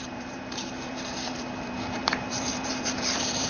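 Sandpaper strip being handled and pressed around a crankshaft journal by hand, with patchy rustling and rubbing and a couple of light clicks. A steady faint hum runs underneath.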